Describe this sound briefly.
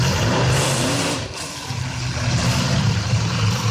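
Demolition derby cars' V8 engines revving hard, rising and falling over and over, with the bangs of metal-on-metal collisions between them.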